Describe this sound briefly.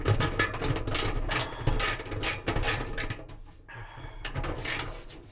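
Socket ratchet wrench clicking as it turns the nut at the centre of a dryer drum, in runs of rapid clicks with short pauses between strokes.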